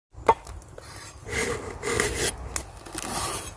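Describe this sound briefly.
Kitchen-knife work on a wooden cutting board.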